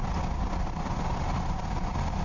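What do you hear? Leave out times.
In-cabin sound of a 2002 Hyundai Galloper II SUV driving at steady speed through a road tunnel: an even engine drone and tyre-on-road noise, with a steady mid-pitched hum, all at a constant loud level.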